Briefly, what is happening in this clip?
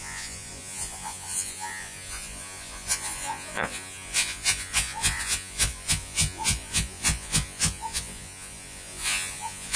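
Fish frying in hot oil in an iron wok.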